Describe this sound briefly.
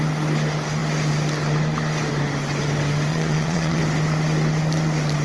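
Jet ski engine running at a steady cruising speed, a constant hum, with the rush of water and wind over it.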